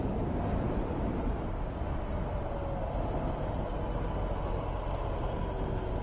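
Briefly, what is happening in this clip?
Wind rushing over the microphone with a Kawasaki sportbike's engine under it while riding; the engine note falls as the bike slows from about 90 to 30 km/h.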